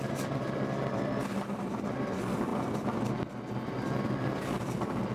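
Rally car engine running hard under load, heard from inside the cabin, with a brief dip in the engine sound just before three and a half seconds in.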